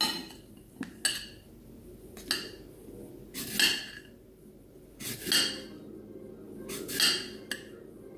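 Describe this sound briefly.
Kitchen knife clinking against a ceramic plate while an apple is sliced on it.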